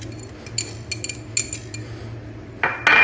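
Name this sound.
glass bowl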